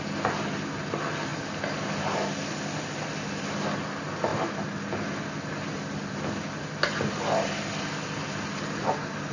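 Minced beef with onions and green peppers sizzling as it browns in a large pot, cooking off its juices, while a spatula stirs it and now and then scrapes or knocks against the pot. A steady low hum runs underneath.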